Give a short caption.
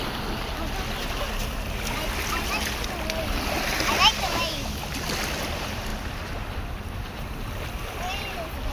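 Small waves lapping and washing over sand in shallow water, with wind rumbling on the microphone.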